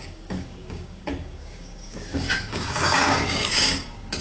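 Spatula scraping and stirring dry wheat flour in a heavy-bottomed hammered steel kadhai, a soft rasping rub with small clicks, loudest about three seconds in. The flour is being dry-roasted on a low flame.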